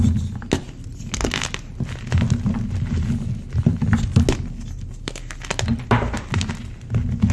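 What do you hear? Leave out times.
Bare hands crushing and squeezing fresh blocks of NEXO gym chalk and its loose powder: a run of irregular crunches and sharp cracks as the chalk chunks break and crumble under the fingers, over a low rumble of handling.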